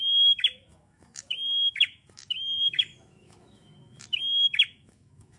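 Caged prenjak bird singing: four loud calls, each a held high whistle that snaps down in a sharp falling sweep at its end.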